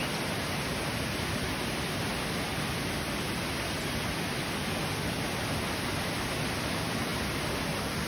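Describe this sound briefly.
Water of a rocky creek cascade rushing steadily down into a pool, a constant wash of falling water.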